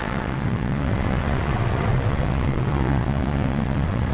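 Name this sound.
jet engine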